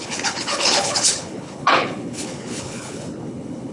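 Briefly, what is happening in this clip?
Pool balls and cue during play: sharp clacks of the cue tip and balls colliding, and balls rattling into pockets, in two shots.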